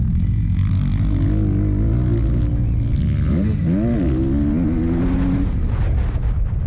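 Dirt bike engine running under throttle over a heavy low rumble. Its pitch climbs about a second in, dips and rises sharply twice around the middle, then holds before fading back into the rumble.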